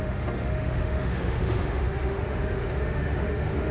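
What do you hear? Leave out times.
Truck engine running under way with a loud, steady low rumble and a faint whine above it.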